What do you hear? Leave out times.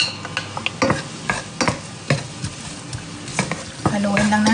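Wooden spatula stirring diced onion in olive oil in a hot nonstick frying pan: many quick scrapes and taps against the pan over a soft sizzle as the onion starts to fry.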